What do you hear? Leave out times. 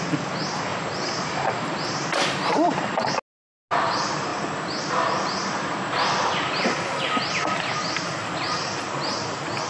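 Outdoor forest ambience.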